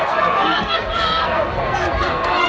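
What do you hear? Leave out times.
Crowd of spectators in the stands shouting and cheering during a track race, many voices overlapping.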